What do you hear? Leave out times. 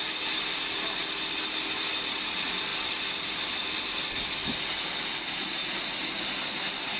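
Large band saw running steadily while a timber is fed through its blade: a continuous machine noise with a steady high tone.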